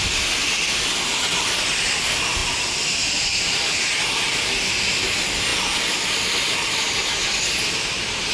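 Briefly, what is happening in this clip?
Garden-hose spray nozzle hissing as a jet of water hits the fins of an air-conditioner condenser coil, rinsing off foaming coil cleaner.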